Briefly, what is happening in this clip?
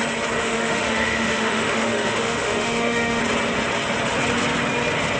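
John Deere 8400i self-propelled forage harvester chopping standing corn: its Liebherr V12 engine and chopper running steadily under load. Several held whining tones drift slightly in pitch over a dense mechanical noise.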